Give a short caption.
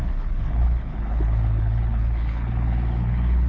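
A car driving along a town street: a steady low rumble of engine and road noise.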